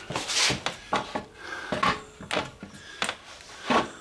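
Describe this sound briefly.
A long wooden board knocking and scraping against wood as it is handled and wedged into a recliner's frame to lever it apart: a string of separate wooden knocks and clacks.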